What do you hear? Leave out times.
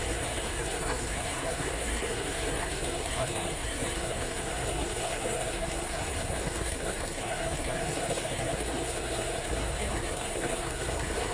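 Motor-driven corn grinding mill running steadily under load, milling dried corn into feed, with a steady low pulse from its engine.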